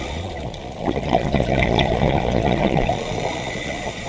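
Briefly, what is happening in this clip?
Scuba diver breathing through a regulator underwater.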